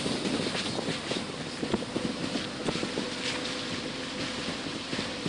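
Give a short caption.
A vehicle travelling along a rough, muddy dirt road: a steady engine tone under wind noise on the microphone, with a few sharp knocks.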